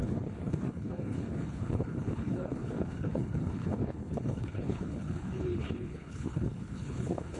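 Strong gusty wind rumbling and buffeting on the microphone on an open boat over choppy water.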